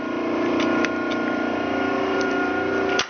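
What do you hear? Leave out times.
Hydraulic press motor running steadily under load as the ram crushes a plastic-housed angle grinder, with sharp cracks of the housing giving way.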